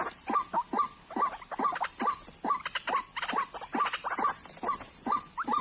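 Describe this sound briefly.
White-breasted waterhen calls.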